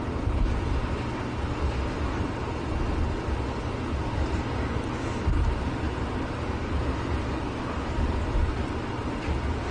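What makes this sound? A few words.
room hum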